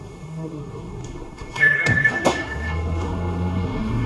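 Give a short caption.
Tram doors opening at a stop.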